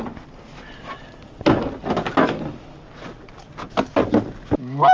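A few sharp wooden knocks and clatters, then two short goose honks near the end.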